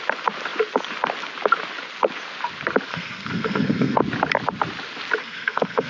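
Raindrops dripping close to the microphone in a wet forest: irregular sharp ticks, several a second, with a low rustle of wind about three and a half to four and a half seconds in.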